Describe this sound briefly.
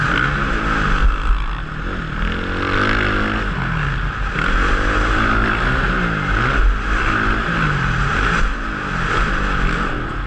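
Motocross bike engine on full race laps, its pitch climbing hard and dropping back again and again as the throttle is opened through the gears and chopped for jumps and corners. Wind rushes over the helmet-mounted camera throughout.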